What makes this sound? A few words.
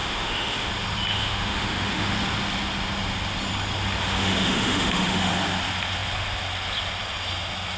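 ambient noise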